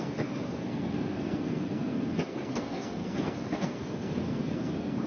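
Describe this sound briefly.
A container freight train passing.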